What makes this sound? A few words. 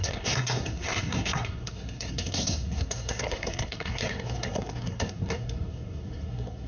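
plastic bag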